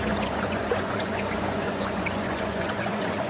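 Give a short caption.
Aquarium hang-on-back filters running: a steady trickle of water splashing back into the tank, with small scattered drips and a low steady hum underneath.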